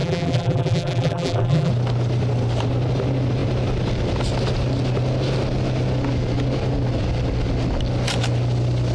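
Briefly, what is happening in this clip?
Can-Am Commander side-by-side driving a dirt trail, its engine a loud, steady low drone, with tyre and chassis rattle over the bumpy ground.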